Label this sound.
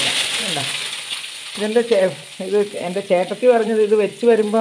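frying food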